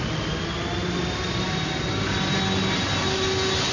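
Steady mechanical hum with a thin high whine that rises slightly in the first second and then holds, with no speech over it.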